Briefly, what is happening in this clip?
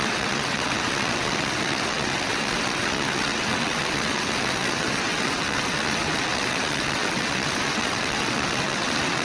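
Steady rush of the Brooks River's flowing water and falls, an even unbroken roar.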